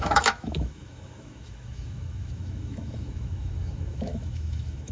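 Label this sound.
ratchet wrench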